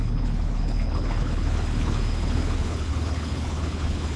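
Small boat's motor running at low speed with a steady low hum that shifts in pitch about three seconds in, as the boat pushes into a floating vegetation mat. Wind noise on the microphone rides over it.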